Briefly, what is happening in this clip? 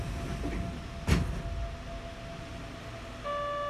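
Inside a Sangi Railway 270 series narrow-gauge electric train.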